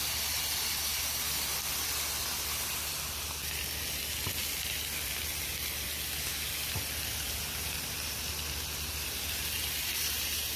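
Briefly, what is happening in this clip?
Chicken pieces sizzling steadily on the hot iron cooktop of a wood-burning stove.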